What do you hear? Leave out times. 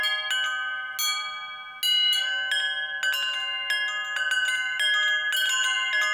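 Chimes ringing: many overlapping high, bell-like tones that ring on and fade.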